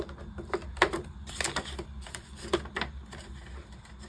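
Polymer banknotes and a clear plastic binder pocket being handled, giving a string of irregular short crinkly clicks and taps as the notes are slid into the sleeve.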